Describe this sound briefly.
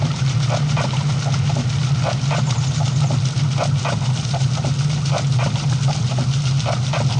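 Water splashing and running off a small ornamental wooden water wheel, with many short light clacks at uneven intervals, over a steady low hum.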